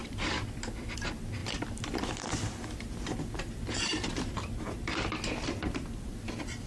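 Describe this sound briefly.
Irregular clicks, taps and light clattering as the fans and their clips are worked off a Cooler Master V6GT CPU cooler's finned heatsink by hand, with a few louder clacks scattered through.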